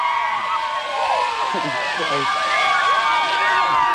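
A large crowd shrieking and cheering, many voices overlapping at once, in reaction to dozens of Diet Coke and Mentos geysers going off over their heads.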